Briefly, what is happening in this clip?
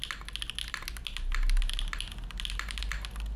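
Steady fast typing on a gasket-mounted TYP 65+ mechanical keyboard with lubed Gateron Pure Berry switches, a carbon fiber plate and GMK keycaps: a dense stream of key clacks.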